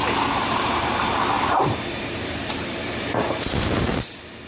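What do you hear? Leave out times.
Commercial espresso machine at work.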